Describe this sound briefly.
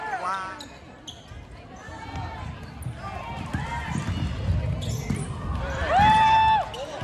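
Basketball dribbled on a hardwood gym floor during play.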